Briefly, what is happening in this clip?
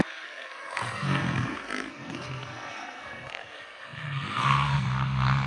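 Motocross bike engines running hard.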